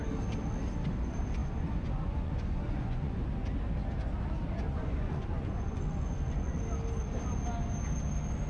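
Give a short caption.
Street ambience of a busy boulevard: steady traffic rumble with passers-by talking nearby.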